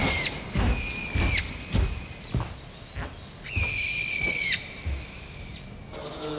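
Three long, high whistled notes, each held steady and dipping slightly as it ends, with a few low thuds in between. Near the end a sustained chord of low, steady tones comes in.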